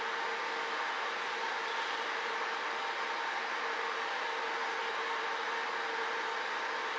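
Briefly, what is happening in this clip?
Steady hiss with a faint, constant hum: the background noise of a zoo webcam's microphone. The wrestling pandas make no distinct sound.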